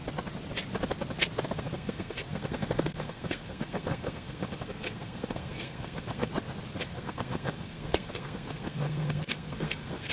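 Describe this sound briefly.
Fine-tip pen drawing on paper: faint scratches and light taps of the nib, coming irregularly as small patterns are inked, over a low steady hum.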